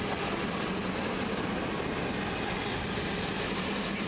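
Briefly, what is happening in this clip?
Open-top freight coal wagons of a passing goods train rolling by on the rails: a steady, loud rumble and rattle of wheels and wagon bodies.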